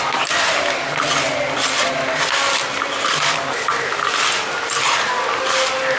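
Soaked soya chunks being mixed by hand with cornflour, flour and ground spices: irregular squishing, rustling strokes, about one or two a second.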